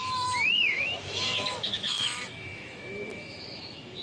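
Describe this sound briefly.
Hungry mother cat meowing several times.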